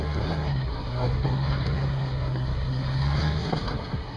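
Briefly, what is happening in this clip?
Off-road 4x4's engine pulling at low speed over a rocky trail, its pitch rising and falling with the throttle.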